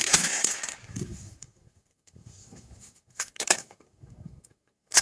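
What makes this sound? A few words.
rifle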